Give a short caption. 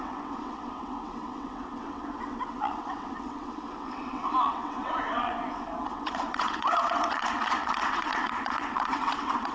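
Steady gym-hall hum with voices.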